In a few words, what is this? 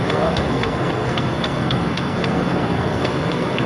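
rolling balls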